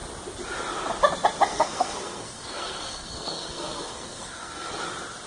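Chicken clucking: a quick run of about six short clucks about a second in, then only faint background.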